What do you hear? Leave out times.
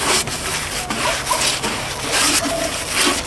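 Paintbrush stroking finish onto wooden siding boards.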